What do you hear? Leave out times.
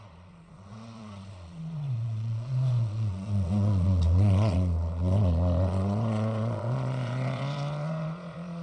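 Two rally cars passing at speed, one after the other. Each engine revs hard, with quick rises and drops in pitch as the driver changes gear and lifts off the throttle.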